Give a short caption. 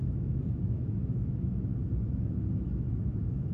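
Boeing 787-9 jet engines heard from inside the passenger cabin during the climb after takeoff: a steady, loud rumble with a constant low drone.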